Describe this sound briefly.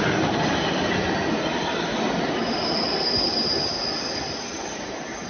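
A Milan Metro M1 Meneghino train pulling out of the station into the tunnel, its running noise dying away steadily.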